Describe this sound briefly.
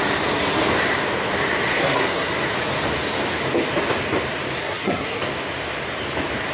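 Electric multiple-unit local train rolling slowly out of the station, heard from an open door.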